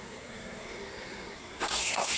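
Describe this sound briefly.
Freshly cast aluminum ingots quenched in a steel bowl of water.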